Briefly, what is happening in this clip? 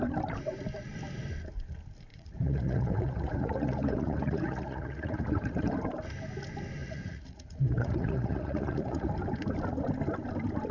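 Scuba diver breathing through a regulator underwater: a short hiss on each inhale.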